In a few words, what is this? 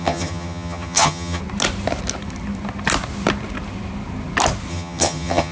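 slime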